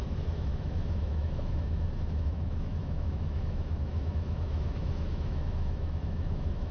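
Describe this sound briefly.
Volvo FH 460 truck's 13-litre six-cylinder diesel running steadily while driving: a constant deep, low drone with no changes.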